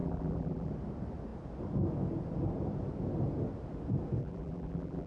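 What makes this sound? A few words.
thunder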